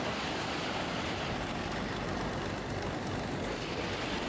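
Small waves breaking and washing up a sandy beach: a steady rushing noise.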